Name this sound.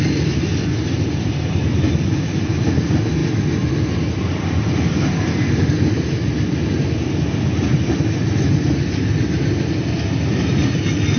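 train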